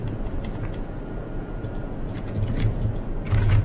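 Typing on a computer keyboard: a run of quick key clicks starting about two seconds in.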